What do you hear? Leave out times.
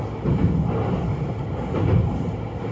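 Sotetsu 12000 series electric train running, heard from behind the cab, its wheels clacking over rail joints and points in irregular beats over a steady rumble.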